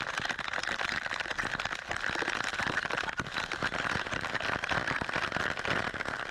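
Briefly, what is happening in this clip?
Hail pelting the sea surface: a dense, steady crackle of countless small splashes and ticks.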